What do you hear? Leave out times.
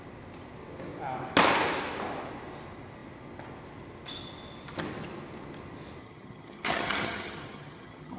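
Steel training swords clashing while sparring.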